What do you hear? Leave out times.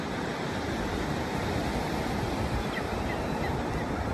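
Ocean surf breaking and washing up a flat beach, a steady rush of waves.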